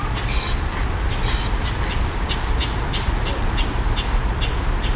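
Birds calling: two harsh squawks in the first two seconds, then a run of short, high chirps about three a second, over a low steady rumble.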